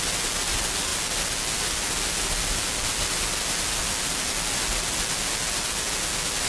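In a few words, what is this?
hiss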